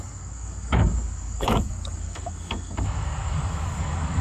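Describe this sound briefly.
Motor oil pouring from a plastic jug into a funnel.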